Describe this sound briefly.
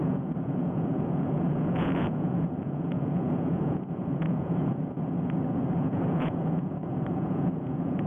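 Jet airliner cabin noise in flight: a loud, steady, low rush of engine and air noise heard inside the cabin, with a few faint brief clicks.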